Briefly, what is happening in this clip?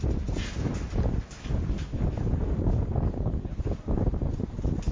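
Wind buffeting the microphone: a loud, gusty low rumble, broken by a few sharp clicks.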